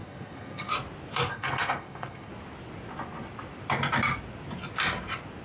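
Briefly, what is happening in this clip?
Irregular metallic clicks and taps as a small screwdriver and screws work against the painted steel plates of a model traction engine while its floor plate is screwed on.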